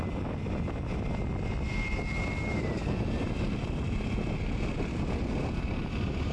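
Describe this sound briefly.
Wind rumbling on the microphone over steady road and engine noise from a moving vehicle.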